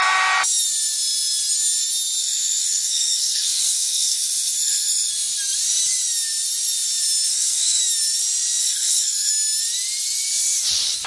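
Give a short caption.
Handheld router with a bearing-guided bit cutting a groove around the inside edge of a poplar door frame's opening.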